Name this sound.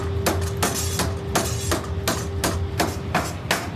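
power hammer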